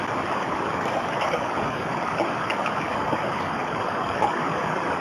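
Steady rush of a shallow stream flowing over rocks, with a few light clicks about one, two and four seconds in.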